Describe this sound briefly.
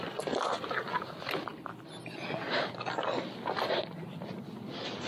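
Bicycle tyres crunching over gravel as the bike slows and pulls in to stop. Several sharp clicks and knocks stand out.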